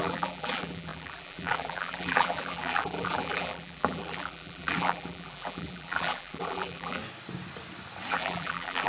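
Metal spoon stirring and scraping spices frying in oil in an aluminium pot, with a stroke about every second over a low sizzle. The masala of chilli powder, turmeric and green garlic is being roasted on low heat.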